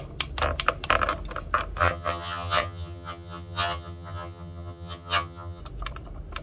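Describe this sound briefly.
Flour being stirred into a sweet batter in a glass bowl.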